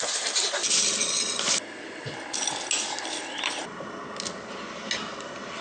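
Cutlery and dishes clinking and scraping: a busy clatter for about two seconds, then scattered sharp clicks, the loudest about two and a half seconds in.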